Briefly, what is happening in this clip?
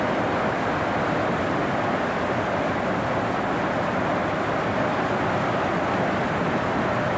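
Heavy hail falling on roofs and ground, a loud, dense, unbroken rush with no letup.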